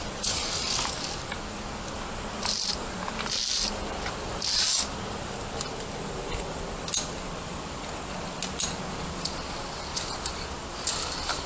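Climber's movement noise on rock: a few short scraping hisses in the first half, then two sharp clicks about a second and a half apart.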